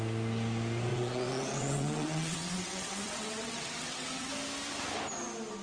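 Honda Integra's B20 VTEC four-cylinder engine in a full-throttle dyno pull, climbing steadily in revs for about four seconds with a high whine rising alongside. It drops off suddenly near the end as the throttle is closed.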